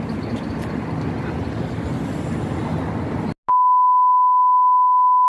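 Steady outdoor background noise that cuts off abruptly about three and a half seconds in, followed by a loud, steady 1 kHz bars-and-tone test tone that stops sharply.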